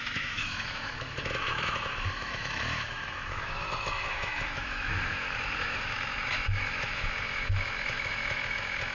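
Dirt bike engines running at low idle at a distance, a faint steady mechanical clatter, with two short low thumps on the microphone about a second apart near the end.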